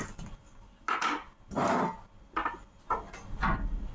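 Workbench handling noises while soldering gear is picked up and used: about five irregular scraping and knocking sounds, the loudest near the end.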